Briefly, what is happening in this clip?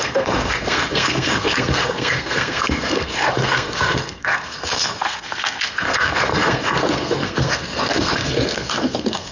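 A plastic-covered diamond painting canvas being rolled up backwards by hand.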